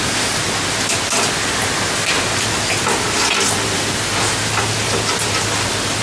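Sleeping Kai Ken dogs breathing: faint, irregular little puffs and clicks, the loudest a short huff about three seconds in, over a steady low hum.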